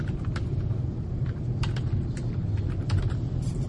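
Typing on a computer keyboard: a quick, irregular run of keystrokes over a steady low hum.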